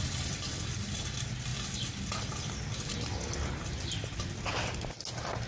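Popcorn kernels sizzling in a pan held over a wood campfire, a steady faint hiss with scattered crackles. Near the end come a few sharper ticks as the first kernels begin to pop.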